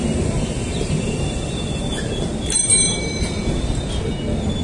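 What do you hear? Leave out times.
Indian Railways passenger coaches rolling slowly past with a steady rumble as the train arrives and brakes.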